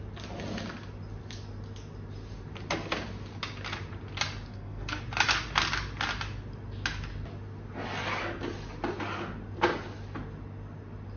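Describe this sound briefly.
Hard plastic items clicking, knocking and clattering irregularly as acrylic storage boxes, drawers and small bottles are handled and set down on a counter, over a steady low hum.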